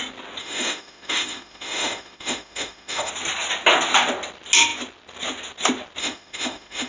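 Quick scraping strokes of a hand tool on the cast-iron block of a Dodge 318/360 V8, about two or three a second, cleaning the gasket surfaces. A single sharp knock of the tool on the block about four and a half seconds in.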